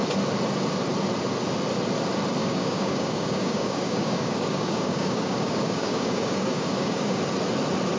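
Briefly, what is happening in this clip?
Single-engine propeller plane's engine and propeller drone, heard inside the cabin during descent and approach.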